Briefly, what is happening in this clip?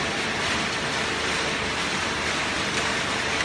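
Automatic horizontal baler for plastic bottles running: a steady machine noise with a constant hum, which comes in stronger.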